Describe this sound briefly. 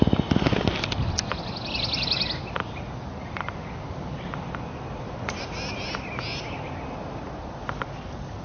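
Songbirds singing outdoors.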